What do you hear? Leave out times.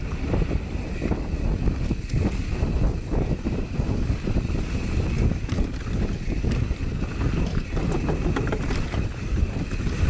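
Wind rushing over the camera's microphone while a mountain bike descends a rough dirt trail at speed, with a steady run of knocks and rattles from the bike over bumps.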